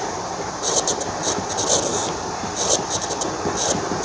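Stylus writing on a tablet's glass screen: a run of short, quiet scratchy strokes, several a second, coming in clusters as letters are formed.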